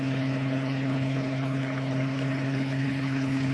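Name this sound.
car engine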